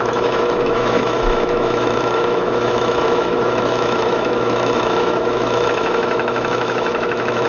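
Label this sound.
machine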